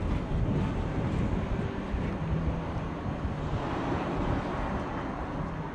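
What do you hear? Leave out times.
Wind buffeting the microphone.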